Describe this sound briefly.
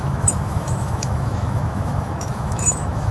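A West Highland terrier chews and drags a plush toy opossum on dry grass: faint rustling with scattered small clicks, over a steady low rumble. A few faint, short, high chirps come through at intervals.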